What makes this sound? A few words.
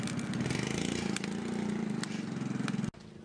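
hammer and anvil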